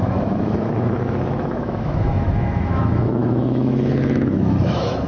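Heavy Scania trucks driving past one after another, their diesel engines running loudly with a low, steady drone that shifts in pitch midway. A brief hiss sounds near the end.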